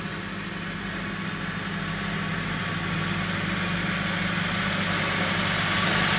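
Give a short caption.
Articulated lorry's diesel engine running as it approaches, growing steadily louder, over a steady hiss of tyres on wet tarmac.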